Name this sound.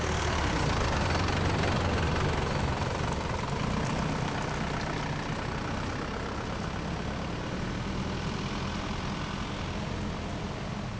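motor vehicle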